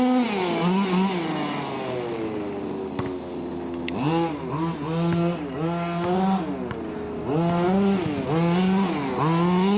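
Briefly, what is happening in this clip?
An HPI Baja 5SC RC truck's small two-stroke petrol engine revving up and down again and again as the throttle is opened and let off.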